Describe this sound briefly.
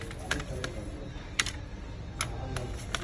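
Irregular light clicks and taps of a small screwdriver and gloved fingers on a laptop's motherboard as the processor fan's screws are undone, over a low steady hum.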